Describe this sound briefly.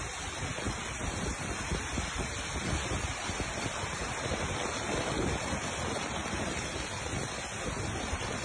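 Steady rush of heavy rain and wind, with wind gusting against the microphone.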